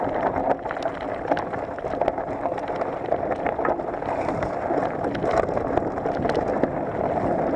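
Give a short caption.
Mountain bike descending dry, rocky dirt singletrack: the tyres rumble over dirt and stones, and the bike rattles in many quick clicks and knocks, with wind on the microphone.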